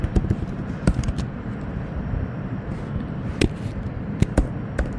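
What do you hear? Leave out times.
Typing on a computer keyboard: scattered, irregular key clicks over a steady background hiss.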